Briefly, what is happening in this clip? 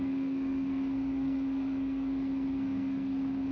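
Loud, steady hum of a container ship's machinery: one deep constant tone with fainter higher ones over a low rumble.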